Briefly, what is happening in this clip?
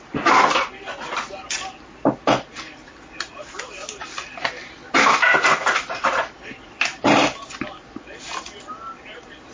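Trading cards and pack wrappers being handled at a desk: scattered short rustles, flicks and crinkles.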